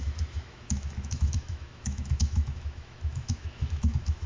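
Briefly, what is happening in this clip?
Typing on a computer keyboard: keystrokes in quick runs with short pauses between them.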